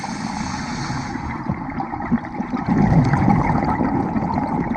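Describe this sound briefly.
Underwater sound of a scuba diver breathing through a regulator. A faint hiss of inhaling comes first.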